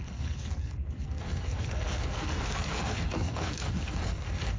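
Knife cutting and scraping through the scales and tough hide behind a large fish's head: a rasping scrape that grows louder through the middle, with a few sharp clicks.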